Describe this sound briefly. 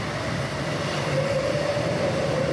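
An electric metro train passing by on the track.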